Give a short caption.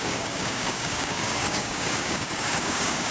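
Steady wind buffeting the microphone over the wash of the sea, with a jet ski's engine faint beneath it.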